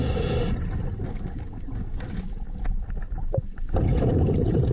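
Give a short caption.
A scuba diver breathing through a regulator, heard underwater: a continuous rumble of water and bubbles, with six short hissing breaths spread through.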